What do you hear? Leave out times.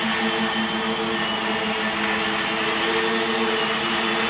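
RC tricopter's three electric motors and propellers buzzing steadily in flight, the pitch wavering slightly as the throttle changes.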